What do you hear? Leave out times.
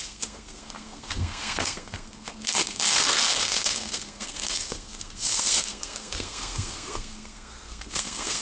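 Plastic shrink-wrap being cut open and pulled off a vinyl record sleeve.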